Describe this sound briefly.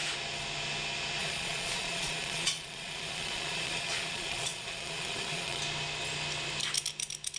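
Steady drone of boiler-room machinery throughout.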